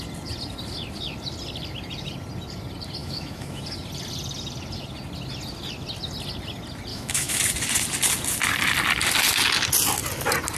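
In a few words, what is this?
footsteps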